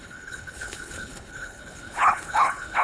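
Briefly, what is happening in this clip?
Basset griffon vendéen hounds giving tongue in cover, the sign of the pack working the scent of game.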